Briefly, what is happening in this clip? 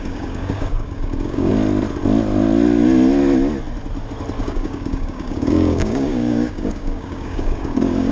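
KTM 300XC single-cylinder two-stroke dirt bike engine under hard riding, revving up and down in repeated surges as the throttle is rolled on and off.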